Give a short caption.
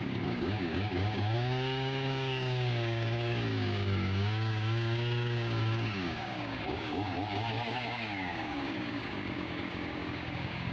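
Husqvarna two-stroke chainsaw running hard and cutting into a log, its pitch dipping and recovering over and over as the chain bogs in the wood.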